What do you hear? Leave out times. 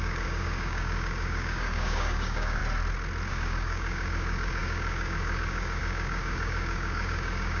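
John Deere 3650 tractor's diesel engine idling steadily, with a few light ticks along the way.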